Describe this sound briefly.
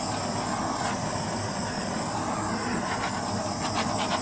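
Small handheld torch flame hissing steadily as it is passed over a wet acrylic paint pour.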